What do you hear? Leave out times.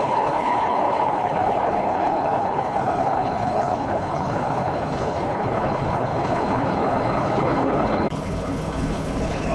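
Osaka Metro 80 series linear-motor subway train with a Hitachi IGBT-VVVF inverter pulling into an underground station: a rushing rumble as it comes in, with the inverter's whine gliding in pitch as it brakes.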